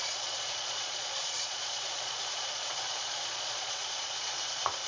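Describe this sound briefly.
Large sawmill band saw running and ripping a wooden plank lengthwise: a steady, loud, unbroken hiss of the blade through the wood.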